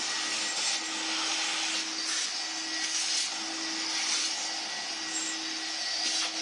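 Vacuum cleaner running steadily with a constant hum, its hose nozzle sucking lint and dust off a tumble dryer's drive motor.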